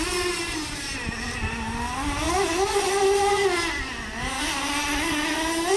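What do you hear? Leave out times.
Traxxas Slayer Pro 4x4's TRX 3.3 nitro engine running hard around a track, its high buzzing note rising and falling over and over as the throttle opens on the straights and closes into the corners.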